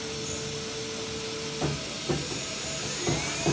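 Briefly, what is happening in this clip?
Mazak INTEGREX 200-IV multitasking lathe running.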